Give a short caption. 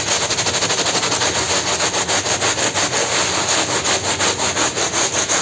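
Stiff hand scrub brush scrubbing a wet, soapy shag rug in rapid back-and-forth strokes.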